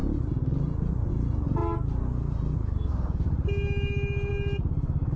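Motorcycle engine running at low speed in slow traffic, a steady low pulsing, with a short horn beep about one and a half seconds in and a longer, steady horn blast of about a second near three and a half seconds in.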